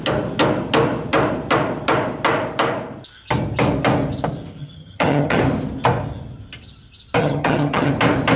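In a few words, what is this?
hammer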